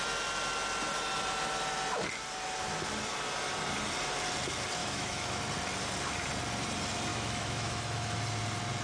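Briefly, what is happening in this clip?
Cabin noise of a Piper PA-30 Twin Comanche's two four-cylinder Lycoming engines and propellers on landing, a steady drone whose tones slide slowly lower.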